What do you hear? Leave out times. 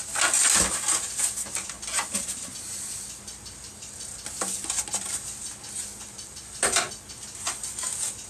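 Hard plastic model-kit parts and paper packing being handled in a cardboard box: scattered light knocks and rustles.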